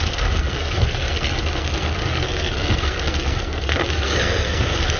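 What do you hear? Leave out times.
Car cabin sound while driving through a heavy rain shower: a steady low engine and road rumble with the hiss of tyres on a wet road and rain on the car.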